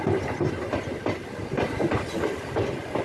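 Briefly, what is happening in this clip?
Wheels of a moving MEMU electric passenger train clattering over the track: many sharp, irregular clacks over a steady rumble, heard from the side of the running coach.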